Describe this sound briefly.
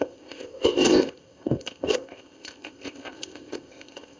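Close-up eating sounds.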